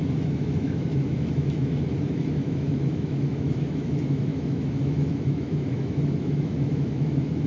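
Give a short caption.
Steady roar of jet engines and rushing air inside a jet airliner's cabin, heard from a seat over the wing.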